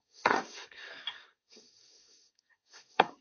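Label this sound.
mallet and chisel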